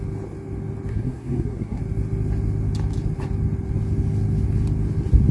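A steady, low mechanical engine hum with a constant drone, most likely from the moored ship alongside.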